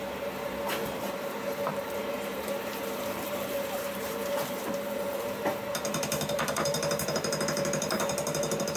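Wire hand whisk mixing flour into a wet batter in a glass bowl: a few scattered clicks at first, then, about five and a half seconds in, a fast, even run of rapid taps and scrapes as the whisking speeds up. A faint steady hum sits underneath.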